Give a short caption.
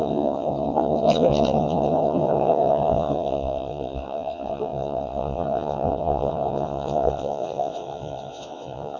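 Water sloshing and bubbling as a muffled, uneven rushing noise that swells and ebbs.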